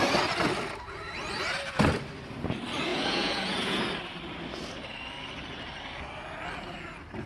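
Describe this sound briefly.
Traxxas X-Maxx electric RC monster truck driving hard, its brushless motor whining up and down in pitch with the throttle and its tyres rasping over rough asphalt.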